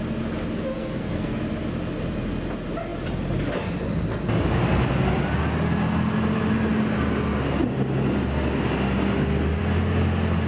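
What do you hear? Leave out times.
Heavy diesel tractor engines working hard on a silage clamp, the engine note rising and falling as the load changes.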